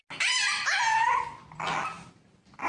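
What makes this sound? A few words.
puppy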